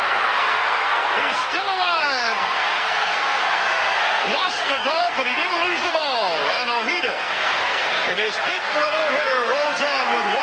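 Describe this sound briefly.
A large ballpark crowd yelling and cheering steadily, many voices overlapping, with individual shouts and whistles rising and falling above the din.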